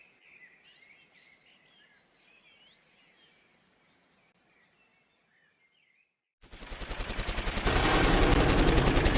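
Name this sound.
birdsong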